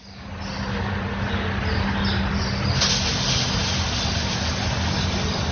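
A vehicle engine running steadily, a low hum under a loud rushing noise that grows brighter about two and a half seconds in.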